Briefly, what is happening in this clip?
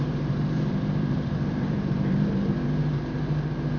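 Steady low machine hum with a constant droning tone, typical of the refrigeration compressor of a rolled-ice-cream cold plate running.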